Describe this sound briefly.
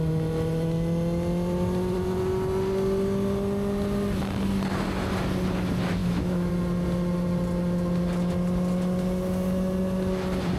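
Sport motorcycle engine running steadily under way, its pitch climbing slowly as it pulls.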